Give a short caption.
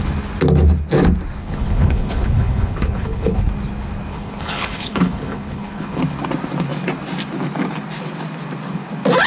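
Handling noise at the back of a Jeep Wrangler TJ: a string of irregular knocks, clicks and rustles as the fabric soft top and its clear vinyl rear window are lifted and moved, over a low rumble that comes and goes.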